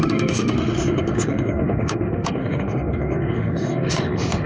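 Large knife chopping fish fillet into chunks on a wooden log block: a few sharp chops in two close pairs, each pair about half a second apart. Underneath runs a steady low rumble like an idling motorcycle engine.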